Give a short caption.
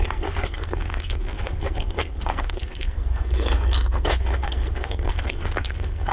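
Close-miked mouth sounds of a person chewing and crunching food, with many small wet clicks and a spoon scraping against the bowl now and then. A steady low hum runs underneath.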